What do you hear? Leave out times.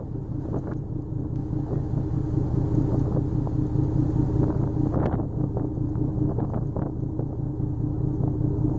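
A boat's engine running with a steady low hum, with wind buffeting the microphone in irregular gusts.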